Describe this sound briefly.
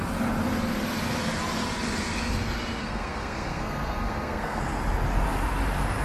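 Street traffic on wet roads: cars and a bus pass one after another, their engines and the hiss of tyres on wet asphalt swelling and fading.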